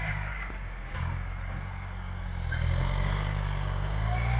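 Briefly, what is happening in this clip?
Farm tractor's diesel engine running under load as it pulls a disc harrow over rough ground, its note rising and falling several times as the revs change.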